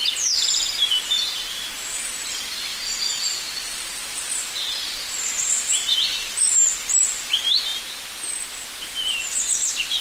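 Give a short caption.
Many birds chirping and calling, with short overlapping chirps and quick trills high in pitch over a faint steady hiss.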